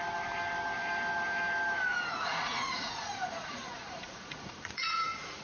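Vixen AXD telescope mount's drive motors whining through a GoTo slew. The steady whine glides down in pitch from about halfway through as the mount slows onto its target, then stops. A click and a brief tone follow near the end.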